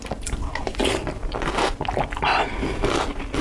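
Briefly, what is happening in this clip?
Close-up chewing of Oreo O's cereal with milk: crisp chocolate cereal rings crunched between the teeth in quick, continuous bites.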